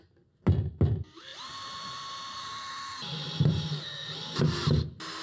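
Cordless drill running steadily, drilling into the wall through a mini-split's metal mounting plate. Its whine drops slightly in pitch about halfway and pauses briefly near the end. A few sharp knocks come about a second in and again as the bit works.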